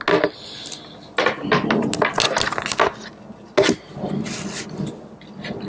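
Sharp clicks and light metallic clattering of a computer's charger cable and plug being handled and plugged in: one click, then a quick cluster of clicks, then a single click, followed by softer rustling.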